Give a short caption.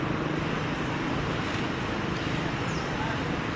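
Steady outdoor background noise, a low rumble with a faint murmur of distant voices.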